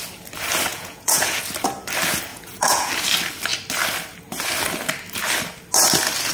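A metal spoon stirring and tossing chunks of galgal (hill lemon) coated in spices in a stainless steel bowl: a series of scraping, squishing strokes a second or so apart, the strongest starting suddenly about one and a half, two and a half and five and a half seconds in.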